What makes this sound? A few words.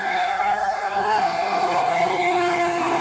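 siren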